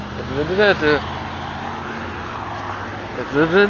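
Roadside traffic noise, with a vehicle's low engine hum that fades out about halfway. Two brief untranscribed bits of voice come about a second in and near the end.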